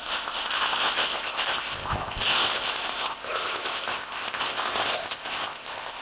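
Wet mud squelching and sloshing as an African forest elephant calf flops down onto its side in a mud wallow and wriggles in it. A crackly hiss with many small clicks runs under it, with a few heavier low sloshes about two seconds in.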